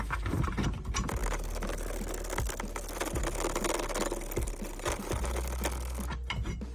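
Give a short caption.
Rusty parts of an old Record pipe wrench being worked by hand: the hook jaw rattles and scrapes as it is worked out of the frame, giving a dense run of small metal clicks.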